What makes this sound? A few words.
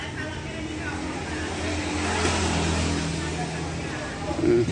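vehicle engine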